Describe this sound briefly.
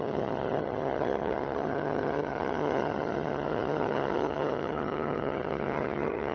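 New York City subway train running through the station right alongside.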